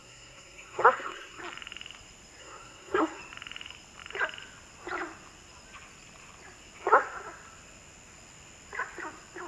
三角崙, 魚池鄉五城村, Taiwan - Frogs chirping
Ecological pool, In the pool, Frogs chirping, Bird sounds, Firefly habitat area
Zoom H2n MS+XY
Puli Township, 華龍巷164號, 19 April